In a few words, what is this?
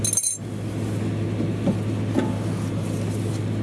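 caliper spreader tool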